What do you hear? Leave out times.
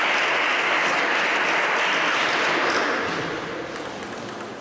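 Table tennis.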